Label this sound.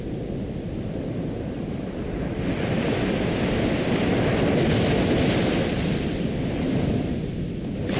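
ocean waves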